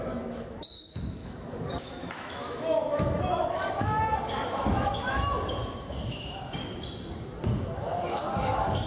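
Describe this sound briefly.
Basketball game sounds echoing in a large gym: a basketball bouncing on the hardwood floor, mixed with players' and spectators' voices.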